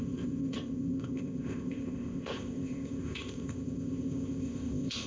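A few faint clicks and taps as a small grease tube and the plastic hose-reel housing are handled, over a steady low hum.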